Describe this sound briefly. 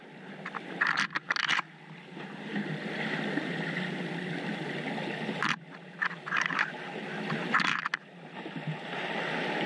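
Muffled water noise picked up by an underwater camera.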